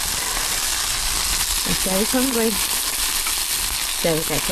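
Sausages sizzling and spitting steadily in a cast iron pan over a wood fire while they are turned with a fork and spatula.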